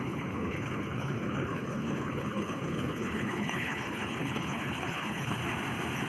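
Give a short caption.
Combine harvester running while it cuts paddy: a steady, loud engine and machinery noise from the cutting reel and threshing works.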